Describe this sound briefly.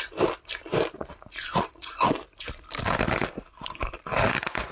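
Packed shaved ice coated in matcha powder being bitten and chewed: a rapid run of crisp, icy crunches.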